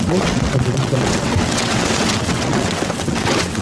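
Crackling rustle of paper letters being shuffled and pushed aside by hand inside a large trunk.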